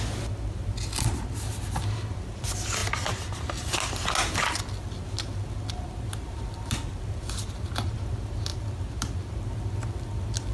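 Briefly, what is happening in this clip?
Planner stickers being peeled from their kit sheet and pressed down onto paper planner pages: scattered crisp clicks and short paper rustles, with a few louder snaps.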